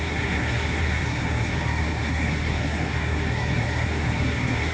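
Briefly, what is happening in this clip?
Massey Ferguson tractor's diesel engine running steadily while its hydraulics tip a trolley loaded with sand.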